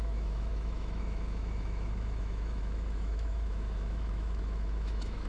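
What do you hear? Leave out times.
Tractor engine running steadily.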